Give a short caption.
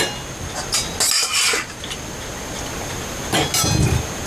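Metal spoon, stainless steel bowl, canning funnel and glass canning jars clinking and knocking as peach slices are spooned into a jar. The sound is a handful of separate clinks, some with a brief ringing tone.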